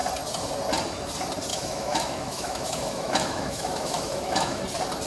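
Vertical form-fill-seal clutch-brake auger filler pouch packing machine running: a steady mechanical hum with a sharp clack about every 1.2 seconds, one per pouch cycle.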